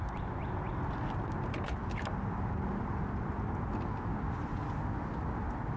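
Two sharp metallic clicks a little over one and a half seconds in, about half a second apart, from the latch of a 1967 Mercedes-Benz 250SL's driver's door as it is opened. A steady low rumble runs under them.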